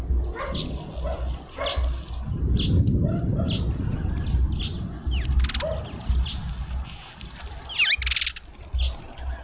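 Small seed-eating birds chirping and twittering at a garden feeder, in many short high calls and a few quick trills. A dog barks several times among them.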